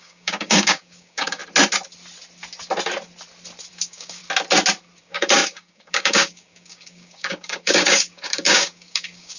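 Scattered short clicks and light metallic clinks, about a dozen, as casing screws and a cordless drill are handled while a portable air conditioner's shell is unscrewed. A faint low steady hum lies underneath.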